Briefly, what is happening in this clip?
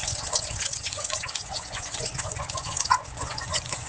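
Banana-pith patties sizzling as they fry in oil in a wok: a steady hiss with scattered pops and crackles.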